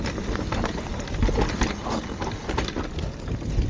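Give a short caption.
Mountain bike descending a rough dirt trail: tyres crunching over dry leaves and loose stones, with a steady run of knocks and rattles from the bike over the bumps.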